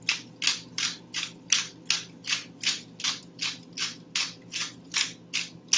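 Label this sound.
salt grinder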